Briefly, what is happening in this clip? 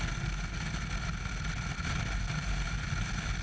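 Motorcycle cruising at steady speed, heard from the rider's seat: a steady engine rumble under rushing wind and road noise, with a few faint steady whining tones.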